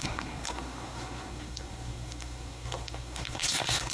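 Plastic DVD hard box and its plastic sleeve being handled: a few faint clicks, then a short burst of crinkling and clicking about three seconds in.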